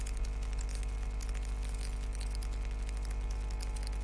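Metal knitting needles clicking faintly and irregularly against each other as stitches are worked, over a steady low hum.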